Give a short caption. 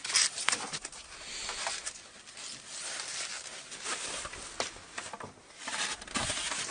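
Foam takeaway boxes being handled and filled with rice and fried fish: irregular rustles, squeaks and light knocks of the foam box, with a metal serving spoon scooping rice from a large pot.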